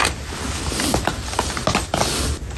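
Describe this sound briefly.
Hands rummaging through fishing tackle: small clicks and rattles of lures in a clear plastic tackle box, with brief plastic rustling.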